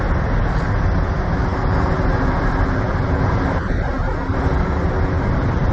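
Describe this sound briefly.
Steady rumble of semi-truck diesel engines running amid road traffic noise.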